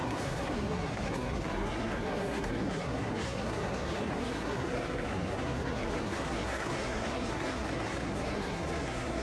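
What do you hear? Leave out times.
Freight train of tank cars rolling past a railroad grade crossing, wheels clicking over the rail joints, with a steady rumble and the crossing's mechanical bell ringing while the signals flash.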